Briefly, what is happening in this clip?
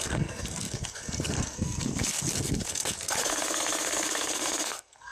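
Thumps and rustling.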